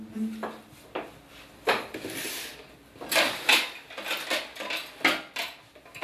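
Cups and saucers being handled on a kitchen table: irregular clinks and knocks, with a few longer brushing sounds in between.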